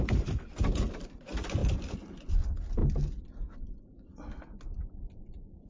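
Handling noise in a kayak cockpit: a quick run of knocks, clicks and rustles as a small mangrove snapper is handled and the gear moved, then quieter with a few scattered clicks.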